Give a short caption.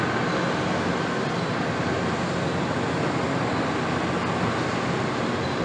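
Caterpillar 329E hydraulic excavator's diesel engine running steadily under load while it digs and swings.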